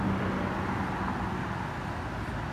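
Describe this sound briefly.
Motor vehicle traffic: engines running and passing.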